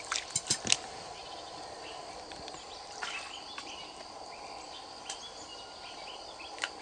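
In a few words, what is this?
outdoor ambience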